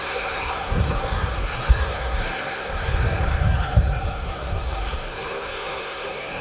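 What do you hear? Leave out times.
Small electric motors of a 1/14-scale RC excavator whining steadily as it works, the pitch and loudness jumping abruptly several times.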